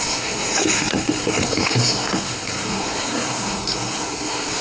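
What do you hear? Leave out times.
Two dogs, a pit bull and a rat terrier, romping: scattered clicks, taps and knocks of paws scrabbling on wooden porch steps and dry grass. They come in three short flurries.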